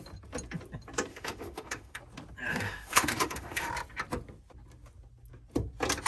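Clicking, knocking and rattling of plastic interior trim and seatbelt hardware being handled and worked into place by hand, a busy run of small knocks with a louder cluster and a brief scrape about three seconds in and another cluster near the end.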